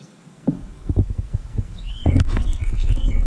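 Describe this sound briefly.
A small bird twitters in a quick run of short chirps.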